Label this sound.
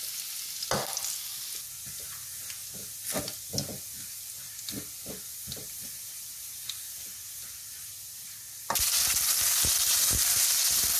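stir-frying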